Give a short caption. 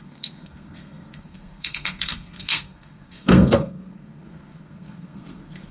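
Ratcheting wire crimper clicking in quick clusters as a connector is crimped onto a wire.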